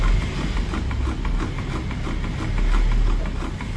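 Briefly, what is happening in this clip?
Homemade soda-can Stirling engine running over a candle flame.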